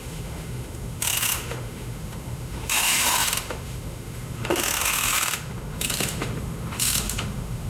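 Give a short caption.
Hand ratchet wrench clicking in about seven short bursts as the nuts are run down and snugged on the motorcycle rear shock's mounting bolts, before final torquing.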